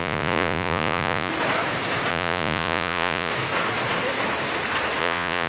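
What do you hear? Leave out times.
Heavy rain pouring steadily onto a flooded street, splashing into the standing water, with a few low rumbles.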